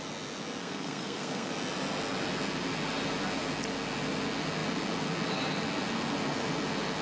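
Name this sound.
room noise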